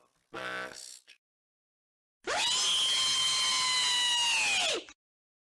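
A short burst of voice, then after a pause a loud, harsh, held vocal scream lasting about two and a half seconds, level in pitch and dropping off at the end.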